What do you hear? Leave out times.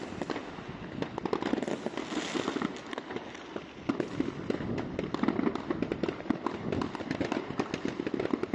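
Many fireworks going off at once: rockets bursting and firecrackers banging in rapid, overlapping succession, with no let-up.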